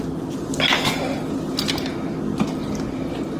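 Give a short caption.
Someone eating salad quietly: a few soft clicks and crunches, spaced irregularly, over a faint steady hum.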